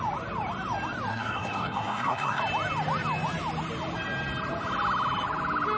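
Vehicle sirens wailing in a fast yelp, the pitch rising and falling about two and a half times a second. Near the end the yelp gives way to a rapid warble with steady horn-like tones.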